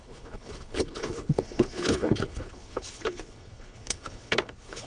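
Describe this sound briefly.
Irregular clicks, clacks and rattles of hands and tools working on a car interior: plastic trim pieces and a plastic glove-box bin being pried, handled and fitted.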